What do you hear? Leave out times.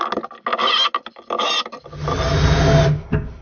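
Pine boards being set down and knocked into place, a series of knocks and thuds.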